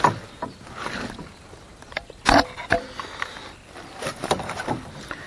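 Knocks on the wooden boards of a rowboat as a landing net holding a freshly caught, flapping fish is handled: one sharp knock about two seconds in, a smaller one soon after, amid faint rustling of the net.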